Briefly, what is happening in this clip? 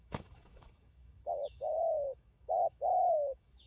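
Spotted dove cooing.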